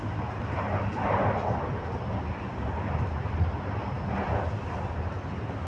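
Cabin noise inside a Bangkok Airport Rail Link electric train: a steady low rumble with a hiss that swells now and then. The sound cuts out completely for about half a second just after the start.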